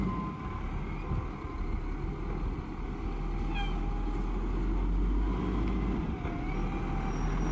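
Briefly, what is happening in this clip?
Volvo garbage truck with a Rapid Rail automated side-loader at work: the diesel engine revs up and down several times while the arm's hydraulics run.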